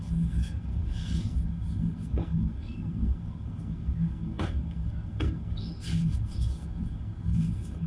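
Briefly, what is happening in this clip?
Hands kneading bread dough on a wooden board: faint soft swishes as the dough is pushed and folded, with a few sharp taps.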